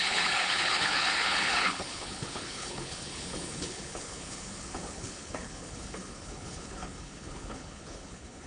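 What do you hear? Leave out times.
GWR Manor class 4-6-0 steam locomotive No. 7822 passing with its train.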